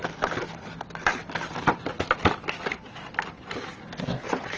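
Plastic blister packaging and its cardboard backing being handled and pulled apart: irregular crinkling and crackling with many small clicks.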